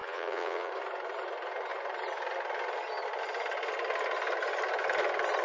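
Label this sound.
tractor engine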